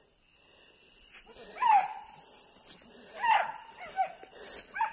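Hunting dog barking: four short, sharp barks, the loudest about two seconds in and the others spaced about a second apart after it.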